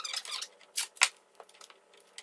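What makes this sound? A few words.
duct tape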